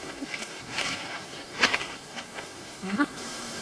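Scissors snipping open a plastic shipping pouch: a few faint, sharp snips spread out, with light rustling of the packaging.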